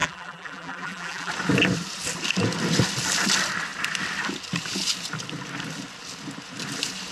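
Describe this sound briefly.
Leaves and stems rustling and scraping close against a moving camera as someone pushes through dense brush.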